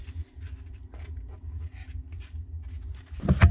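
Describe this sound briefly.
Paper towel rustling and crinkling as a hand lifts it and pushes it aside.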